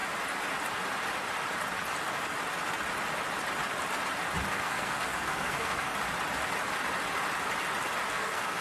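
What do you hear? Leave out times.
Steady rain falling.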